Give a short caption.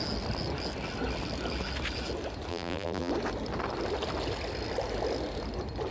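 Spinning reel being wound in with scattered clicks, retrieving a hooked bigfin reef squid on an egi.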